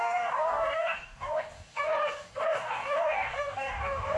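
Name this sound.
beagles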